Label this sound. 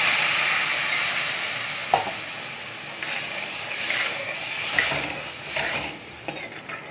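cooking pan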